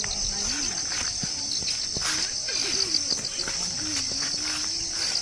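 Steady, high-pitched chorus of crickets and other insects, with a few faint clicks.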